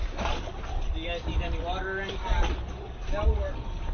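Steady low rumble of the boats idling side by side, with indistinct talk in the middle.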